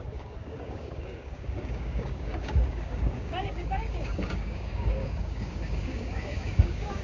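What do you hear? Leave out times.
Wind noise buffeting a phone microphone outdoors, a steady low rumble with a few short low thumps, under faint distant voices.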